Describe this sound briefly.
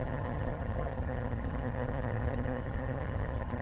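Caterpillar 299D XHP compact track loader's diesel engine running, heard up close from a camera mounted on the machine.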